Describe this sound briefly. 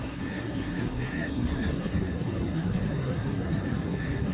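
A flock of birds calling continuously, many short, overlapping chattering calls, over a steady low rumble.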